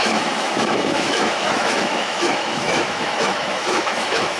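LMS Jubilee class 4-6-0 steam locomotive 45690 Leander working slowly past, its three-cylinder exhaust chuffing in an even beat of about two a second over a steady hiss of steam.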